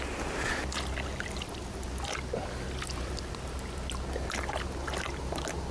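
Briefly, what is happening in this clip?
Irregular clicks, knocks and rustles of gear being handled in and around an inflatable boat among reeds, over a steady low wind rumble on the microphone.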